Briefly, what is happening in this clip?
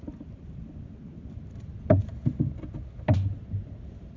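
Scattered wooden knocks and clunks from a homemade plywood box trap as its drop door is raised on a cord and its wooden lever stick is set, about half a dozen irregular taps.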